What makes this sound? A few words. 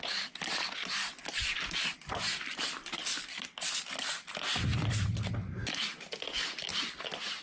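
spray bottle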